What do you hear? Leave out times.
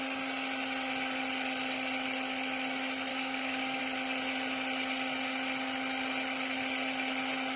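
Electric Biax-type power scraper running with a steady motor hum, its blade scraping the surface grinder's slideway.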